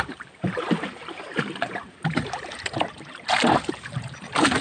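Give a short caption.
Water slapping and splashing against the side of a small fishing boat, with irregular knocks and low rumbling gusts.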